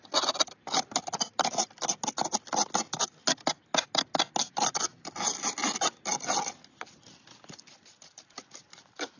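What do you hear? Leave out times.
Stiff-bristled hand brush scrubbing grit and old mortar off lead step flashing and brickwork.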